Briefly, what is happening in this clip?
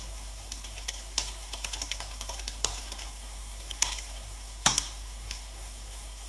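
Computer keyboard being typed on in short bursts of keystrokes, with a few single louder clicks between the bursts. A steady low hum runs underneath.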